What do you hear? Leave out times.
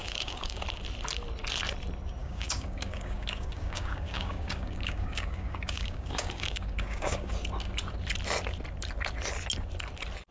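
Close-up eating of green masala chicken by hand: chewing, biting and tearing meat off the bones, with many short crunches and snaps.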